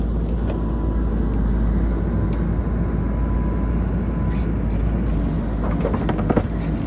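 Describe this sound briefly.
JCB 3DX backhoe loader's diesel engine running steadily under load as the backhoe digs into a dirt and rock bank, with a few sharp knocks and clatters of the bucket and loosened rock.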